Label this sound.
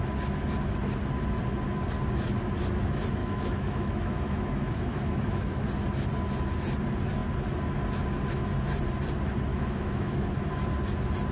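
pencil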